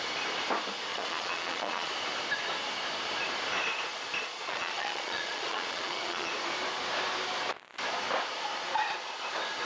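Wine bottling line running, with a steady mechanical clatter and glass bottles clinking against each other. The sound drops out for a moment about seven and a half seconds in.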